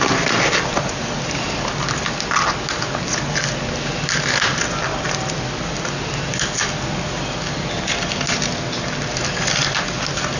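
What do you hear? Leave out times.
Mackerel and mashed-potato mixture sizzling in a frying pan as it is stirred with a wooden spatula.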